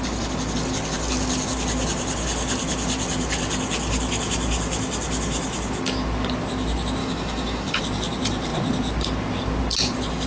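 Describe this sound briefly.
Colored pencil shading on a paper cover: a soft, scratchy hiss of the pencil strokes that comes and goes.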